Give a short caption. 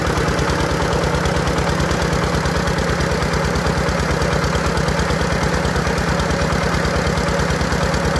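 Diesel engine of a mobile rice mill running steadily under load, driving the rice huller and polisher, with the whir and rattle of the milling machinery over it.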